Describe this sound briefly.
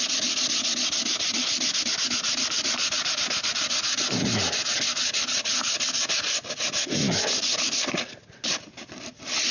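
Hand sanding: a sheet of 150-grit sandpaper held flat under the fingers is rubbed rapidly back and forth over the top of an old wooden drawer. This is the intermediate-grit pass.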